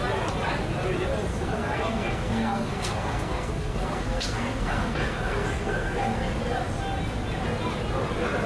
Sao Paulo, entrance market hall